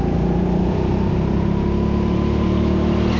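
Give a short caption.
Indoor racing kart's motor running hard.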